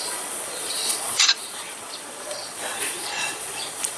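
Pruning shears snipping once through a woody jujube stem, a sharp double click about one and a half seconds in: the approach-graft union being cut to free the grafted branch.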